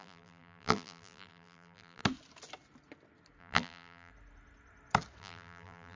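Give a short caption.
A freshly sharpened vintage Stanley boy's axe chopping into a log.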